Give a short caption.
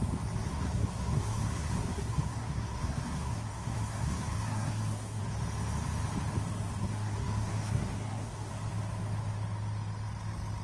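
Dump truck's diesel engine idling steadily with its tipper body raised while the load of soil slides out.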